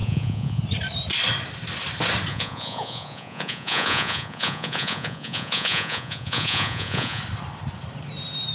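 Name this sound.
gate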